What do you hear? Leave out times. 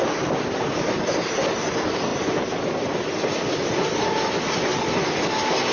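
Train running at speed: steady wheel-on-rail noise, heard from aboard the moving train.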